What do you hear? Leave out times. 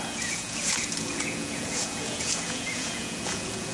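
Outdoor ambience: faint, scattered bird chirps over a steady low hum.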